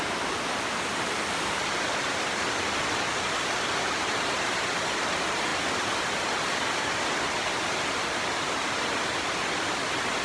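Muddy floodwater rushing in a steady, unbroken torrent.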